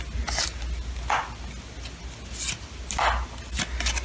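A foil Pokémon card booster pack being handled and its trading cards slid out: several short, crisp crinkles and card clicks with quiet gaps between them.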